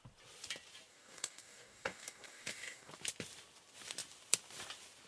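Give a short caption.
Footsteps of people sneaking through brush: irregular crackling and snapping.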